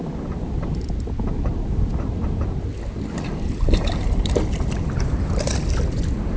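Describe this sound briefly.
Kayak under way on a creek: a steady low rumble of water and wind on the mount-camera's microphone, with scattered light knocks against the hull.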